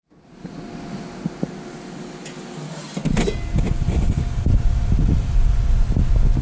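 A faint steady hum with a few light clicks, then a metal clink about three seconds in as the lid of a roasting pan is lifted, followed by loud low rumbling and knocks of handling until the sound cuts off.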